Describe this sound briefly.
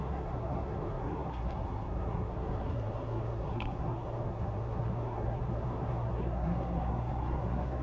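Scania Omnidekka double-decker bus under way, heard from inside the passenger saloon: a steady low engine and drivetrain drone.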